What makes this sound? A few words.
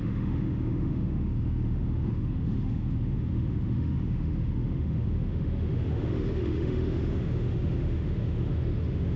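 motorcycle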